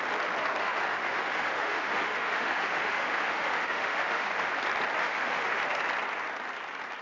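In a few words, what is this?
crowd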